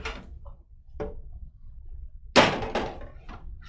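A Panini Immaculate cardboard box and the cards inside it being handled on a table: a few light knocks and taps, and one louder thump with a brief scrape about two and a half seconds in.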